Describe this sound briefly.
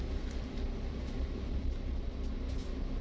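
Double-decker bus in motion, heard from inside: a steady low rumble of engine and road noise, with the engine drone rising and falling slightly in pitch.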